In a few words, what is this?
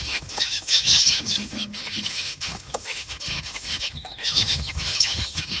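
chick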